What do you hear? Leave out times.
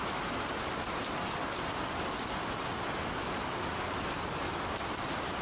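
Gentle, steady rain: an even hiss dotted with the small ticks of individual drops striking the surface.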